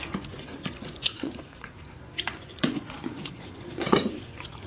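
Scattered light clinks of a spoon against plates and dishes, with small wet sounds of food being handled and eaten.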